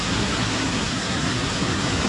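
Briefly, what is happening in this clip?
Small creek waterfall pouring over a weir.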